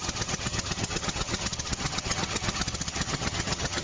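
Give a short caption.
Toro snowblower's small single-cylinder engine running steadily.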